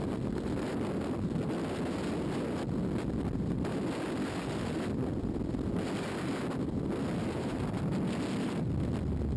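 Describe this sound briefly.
Freefall wind buffeting a skydiver's helmet-camera microphone: a loud, heavy rushing.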